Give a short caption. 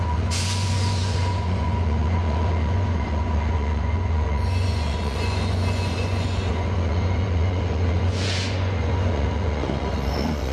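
VIA Rail F40PH-2 diesel locomotive and its passenger coaches rolling slowly past, the engine giving a steady low drone. The wheels squeal on the rails in several short, high screeches.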